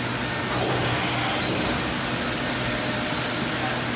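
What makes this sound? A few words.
machining center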